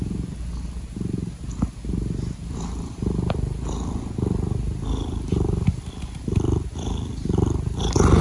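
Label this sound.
cat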